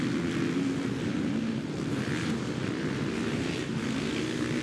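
Several off-road motorcycle engines running together in a dense, steady drone, their pitches wavering as the riders work the throttles.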